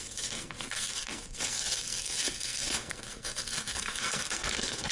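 White tissue-paper wrapping crinkling and rustling as a package is unwrapped by hand, with irregular sharp crackles while its sealing sticker is peeled away.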